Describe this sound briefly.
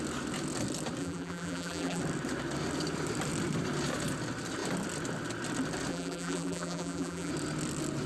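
Land Rover Defender engine running at low speed as it crawls over rough off-road track, with the body and fittings rattling and knocking over the bumps, heard from inside the cab.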